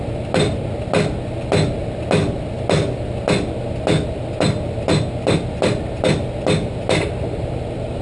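Rubber mallet tapping on the end of a Shopsmith 10ER quill spindle held in a vise, about fifteen even strikes with a short ring, quickening a little toward the end. The taps drive the rear bearing off its press fit on the spindle, with a washer bearing on the inner race.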